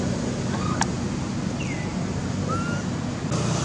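Steady low rumble of outdoor background noise, with a few short, thin chirps that slide up or down in pitch and a single click about a second in.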